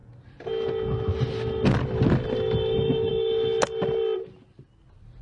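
Car horn blaring, held steadily for about four seconds with two sharp knocks during it, as a vehicle cuts across in a near-collision. Low road and engine noise follows.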